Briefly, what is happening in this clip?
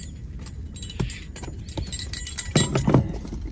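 Anchor chain and metal bow hardware clinking and knocking as the anchor is being brought up.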